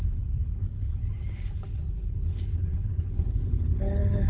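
Steady low rumble of a moving car heard from inside the cabin, road and engine noise, with a short pitched sound about four seconds in.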